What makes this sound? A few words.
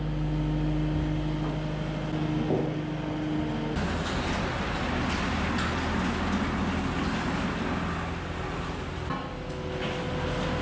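engine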